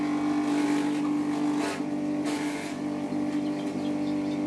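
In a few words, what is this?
motor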